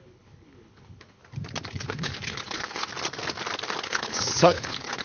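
Crowd applauding. The clapping starts about one and a half seconds in and builds, after a quiet stretch with faint voices.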